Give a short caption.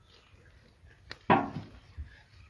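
Small birds chirping in many short, quick calls.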